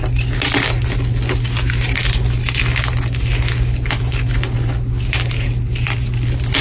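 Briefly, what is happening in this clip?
A dyed, oiled gym chalk block being snapped and crushed by hand, giving crisp crunching and crumbling.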